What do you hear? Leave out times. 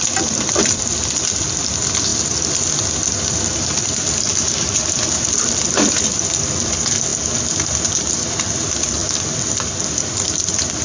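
Hot oil sizzling and crackling steadily in a frying pan as coated black sea bream offcuts fry as karaage, with a couple of light clicks.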